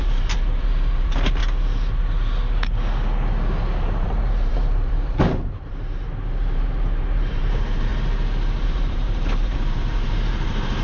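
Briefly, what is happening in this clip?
Diesel engine of a medium-duty bucket truck running steadily as it drives slowly, heard from inside the cab.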